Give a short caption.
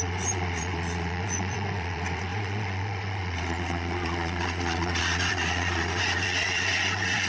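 Diesel engine of heavy earthmoving equipment running steadily, with scattered metallic clanks and knocks.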